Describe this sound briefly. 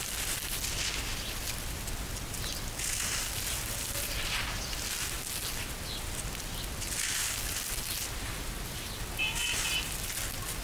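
Dry sand-cement lumps crushed and crumbled by hand.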